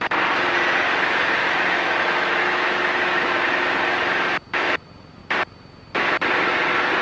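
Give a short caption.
Engine and propeller noise of an RV-6 light aircraft, heard through the cockpit intercom as a steady drone.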